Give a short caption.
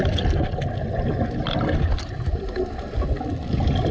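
Underwater sound picked up through an action camera's waterproof housing.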